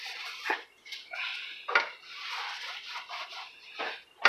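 Wiping and scrubbing across an electric coil stovetop in uneven strokes, with a few light knocks.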